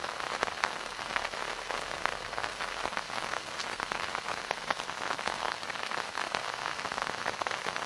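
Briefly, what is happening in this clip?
Steady rain falling, a dense patter of many small drop impacts that holds at an even level throughout.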